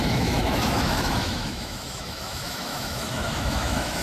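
Jet airliner engines heard across the airfield as a steady, loud rushing rumble, easing off about one and a half seconds in, then building again near the end as another jet comes in.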